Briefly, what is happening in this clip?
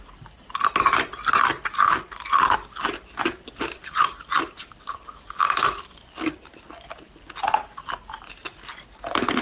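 Close-miked biting and crunching of frozen coloured ice pieces in the mouth. Irregular crunches and sharp cracks, with short gaps between bites.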